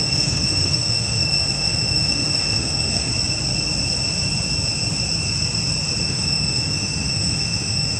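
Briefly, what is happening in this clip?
Steady chorus of insects: several shrill tones holding an even pitch without a break, over a low, steady rumble.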